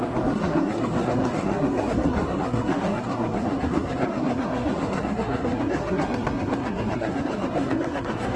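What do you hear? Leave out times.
Belt-driven plastic scrap shredder, an electric motor turning the cutter, running while used drip-irrigation pipes are fed in and chopped into chips: a loud, dense, continuous grinding clatter.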